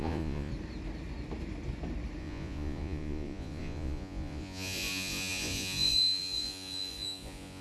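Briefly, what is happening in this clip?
Freight train of bogie flat wagons rolling past, wheels rumbling and clattering steadily over the rails.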